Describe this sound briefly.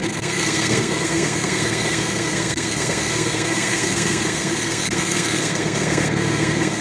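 Steady engine drone under heavy hiss and a whine of steady tones, as heard on a badly worn 16mm magnetic film soundtrack; no separate exhaust beats stand out.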